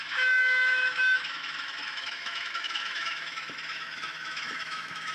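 Hornby HM7000 sound decoder playing a British Rail Class 08 diesel shunter sound through a model locomotive's small speaker: about half a second in, the horn sounds a held blast and then a short second blast, over the steady running of the diesel engine.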